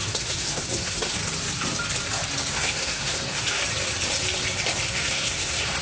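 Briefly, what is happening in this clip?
Tap water pouring steadily into a stainless steel basin, with light splashing as vegetables are washed by hand in the water.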